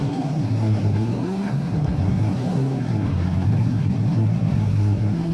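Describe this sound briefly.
Six-cylinder demolition derby car engines revving hard, the pitch rising and falling over and over, as the cars push against each other.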